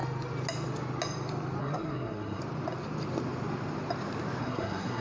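Forks and spoons clinking a few times against ceramic plates while eating, over a steady low background hum.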